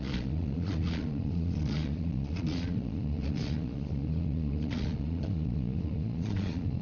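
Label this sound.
knife chopping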